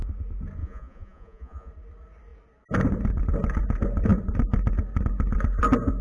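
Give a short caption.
A 4x4 speedcube being turned rapidly right next to the microphone: a dense, continuous clatter of plastic layer turns over a low handling rumble. The clatter fades.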